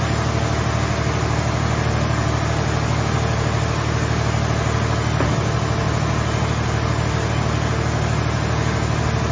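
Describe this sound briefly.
Scrap car-shell baler's hydraulic power unit running, a steady low drone with faint steady tones above it, while its loader grab arm is worked.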